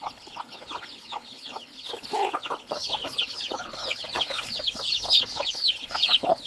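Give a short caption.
A flock of chickens feeding on scattered corn. Chicks cheep in a rapid, constant stream while hens cluck.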